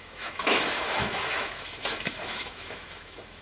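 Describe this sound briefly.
Hand-work sounds on a workbench: two sharp knocks of objects set down on the bench.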